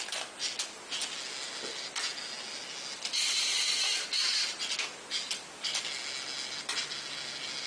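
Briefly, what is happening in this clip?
Lego NXT card-dealing robot at work.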